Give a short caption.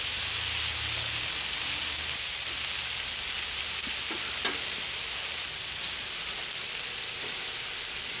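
Skirt steak and fajita vegetables sizzling on a charcoal grill, a steady quiet hiss.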